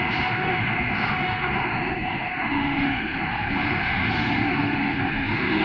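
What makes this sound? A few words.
forklift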